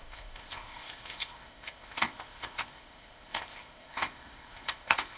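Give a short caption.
A VHS cassette being handled and pushed into the open cassette housing of a Toshiba DVR20 video recorder: a series of plastic clicks and knocks.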